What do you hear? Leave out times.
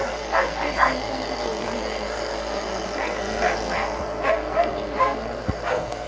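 Newborn American Bully puppies crying.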